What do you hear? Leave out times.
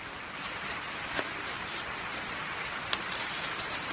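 Crinkling and rustling of a sheet of shiny plastic film as it is pressed and smoothed by hand over a firework cake's tubes, with scattered crackles over a steady hiss.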